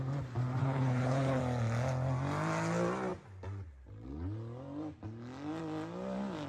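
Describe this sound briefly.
A rock bouncer's race engine revving hard, its pitch rising and falling over and over as the throttle is worked.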